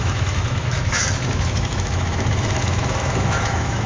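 A steady low mechanical hum, like a motor or engine running, with a brief click about a second in.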